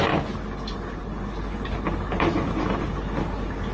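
A bottle of sauce is set down with a short, sharp knock just after the start, followed by a fainter knock about two and a half seconds in, over quiet room tone.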